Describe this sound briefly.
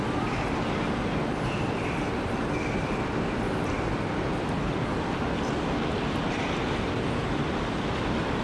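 Steady rumbling ambience of a railway station platform under a glass roof, with faint distant voices here and there.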